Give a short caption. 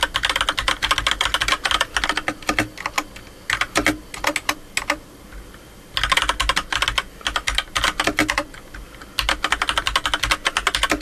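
FILCO Majestouch2 mechanical keyboard fitted with Gateron White linear switches (35 g actuation) being typed on in fast runs of keystrokes with short pauses between them.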